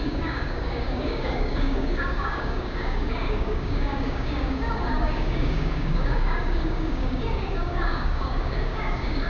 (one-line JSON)
{"title": "家樂福淡新店, 淡水區, New Taipei City - Escalator and Stroller", "date": "2016-03-11 21:24:00", "description": "In supermarkets, Escalator and Stroller", "latitude": "25.19", "longitude": "121.44", "altitude": "33", "timezone": "Asia/Taipei"}